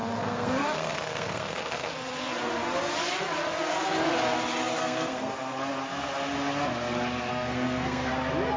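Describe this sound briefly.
Two drag-racing cars at the starting line, engines revving with a rapid string of pops.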